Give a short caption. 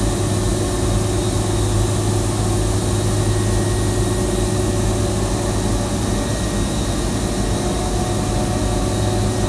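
A PE extrusion coating machine for paper cup stock running steadily: a loud, even hiss of machinery and air, with a low hum and a few faint steady tones underneath.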